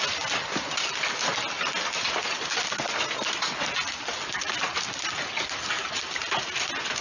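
Hailstones pelting a swimming pool and its paving: a dense, steady patter of sharp clicks and small splashes.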